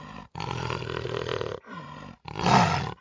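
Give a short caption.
Jaguar roaring: a long string of rough calls of varying length.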